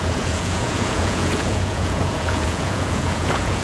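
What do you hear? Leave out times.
Passenger boat's engine running with a steady low hum, with water rushing along the hull and wind buffeting the microphone.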